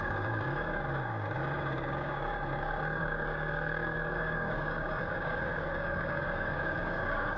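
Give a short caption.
Two-stroke Rotax Max kart engine running steadily at moderate revs, heard up close from on board, its pitch wavering slightly up and down with throttle.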